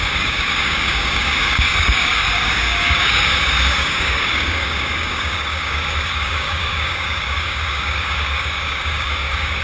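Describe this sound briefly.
Rushing wind over the camera's microphone in fast flight under a speed-flying wing: a steady rush with a low buffeting rumble.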